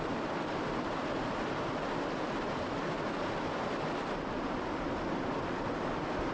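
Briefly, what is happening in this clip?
A swollen river rushing over its bed.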